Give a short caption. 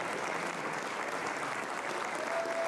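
Concert audience applauding steadily, with a few short cheers.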